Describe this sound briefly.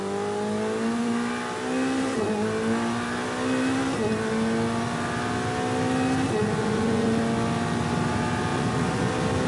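Ferrari 488 Challenge Evo's twin-turbo V8 heard from inside the cockpit at racing speed.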